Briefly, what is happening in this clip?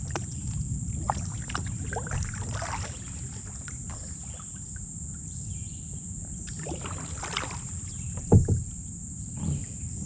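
Kayak paddling: the paddle blades dip and splash in the river with each stroke, over a steady low water-and-hull rush. A few sharp knocks stand out.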